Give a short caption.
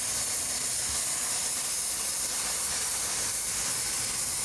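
Handheld hot-air plastic welder blowing steadily, a constant hiss from its nozzle as it heat-welds TPO roofing membrane.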